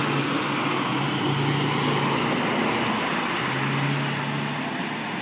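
Ford F-150 pickup driving away, its engine running with a steady low hum that eases slightly toward the end as the truck moves off.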